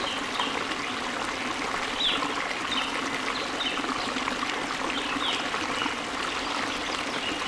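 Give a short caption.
Water trickling steadily.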